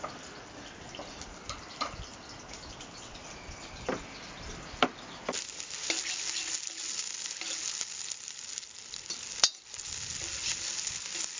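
Sliced onions sizzling loudly in hot oil in a cast-iron kazan as they are stirred with a metal skimmer, starting about five seconds in and stopping shortly before the end. Before that, a few scattered sharp knocks.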